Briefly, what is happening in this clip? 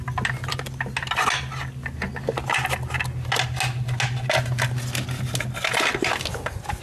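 Distributor cap and plug wires being handled and fitted onto the distributor: irregular clicks and knocks of hard parts, some in quick clusters, over a low steady hum.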